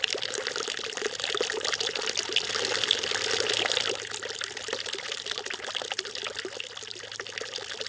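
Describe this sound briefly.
A thin jet of water splashing steadily into a stone fountain trough.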